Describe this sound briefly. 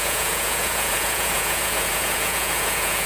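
Large band sawmill running, its band blade cutting lengthwise through a big mahogany log: a steady, loud mechanical drone with a high hiss.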